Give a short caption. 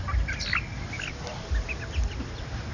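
Flock of young chickens peeping and clucking while pecking at grain: many short, scattered chirps and a few brief gliding calls, over a low rumble on the microphone.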